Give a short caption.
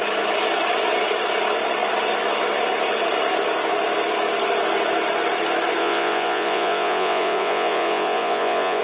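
Simulated P-51 warbird engine sound from an RC sound card, played through two TT-25 tactile transducers mounted in the model's foam airframe, running steadily at idle.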